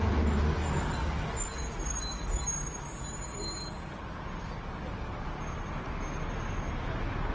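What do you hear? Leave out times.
Street traffic on a wet city avenue.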